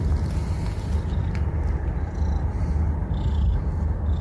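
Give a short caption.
Black cat purring close to the microphone, a steady low rumble, with light rustles and clicks scattered over it.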